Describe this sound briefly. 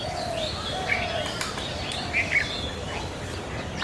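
Fulvous-breasted woodpecker pecking at a tree trunk, a scatter of irregular sharp taps, with birds chirping and some lower calls around it.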